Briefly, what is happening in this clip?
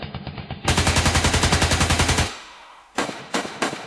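Dubbed-in automatic machine-gun fire: burst after burst of rapid shots, spliced together from several different recordings.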